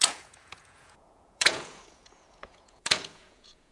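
Compound bow shots, three in a row about a second and a half apart: each a sharp crack of the released string with a short fading tail.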